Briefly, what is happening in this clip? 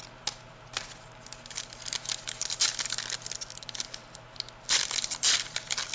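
Trading cards and foil packs being handled, with scattered light clicks and taps over a steady low hum.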